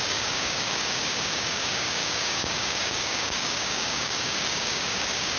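Steady hiss of an old film soundtrack between narration lines, with two faint clicks a little under a second apart past the middle.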